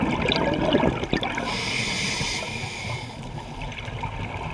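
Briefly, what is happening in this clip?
Scuba diver breathing through a regulator underwater.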